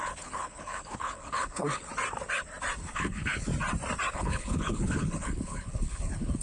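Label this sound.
dog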